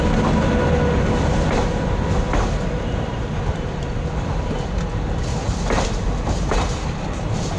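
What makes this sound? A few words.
train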